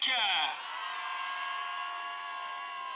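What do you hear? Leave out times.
A man's voice over a public-address loudspeaker announcing a rider.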